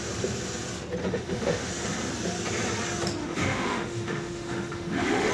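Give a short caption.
Electric reach truck driving past on a concrete floor: a steady motor whine over a hissing drive noise.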